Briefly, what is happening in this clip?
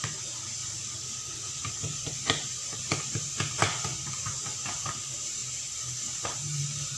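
Hands pressing and stretching a strip of melwi dough on a granite countertop: scattered soft taps and pats of fingers on the stone over a steady background hiss and low hum.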